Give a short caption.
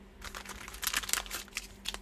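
Trading cards being handled.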